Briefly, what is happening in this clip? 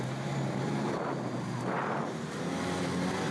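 Off-road vehicle engine running under load while driving over sand, heavily buffeted by wind on the microphone.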